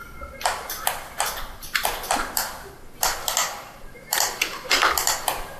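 Computer keyboard and mouse clicking in irregular clusters of quick clicks.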